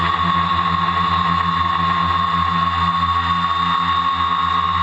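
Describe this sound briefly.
Multirotor drone's electric motors and propellers whining steadily, heard close up from the drone's own onboard camera. The single strong pitch wavers slightly now and then but never stops.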